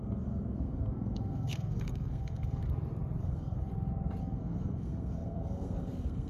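Steady low outdoor background rumble, with a few short faint clicks about two seconds in.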